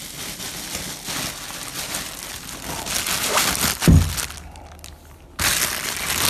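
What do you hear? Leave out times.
Plastic packaging around a beauty dish crinkling as it is unwrapped, in two stretches with a short pause between.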